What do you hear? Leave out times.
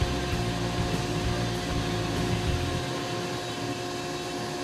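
Steady whir of a dust-collector vacuum together with a Foredom flex-shaft carving tool, its rotary burr grinding white cedar.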